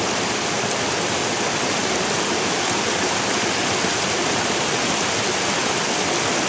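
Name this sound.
river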